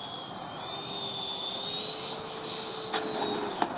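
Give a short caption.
The Freewing Gripen RC jet's 80 mm nine-blade electric ducted fan whines as the model comes in low, rising in pitch and getting louder.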